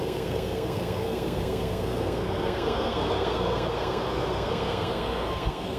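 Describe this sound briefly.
Package air-conditioning unit running: a steady rush of air with a constant hum.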